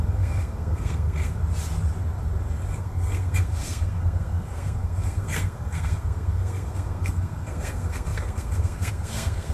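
Sharpie marker tip scratching faintly across watercolour paper in short, irregular strokes, over a steady low hum.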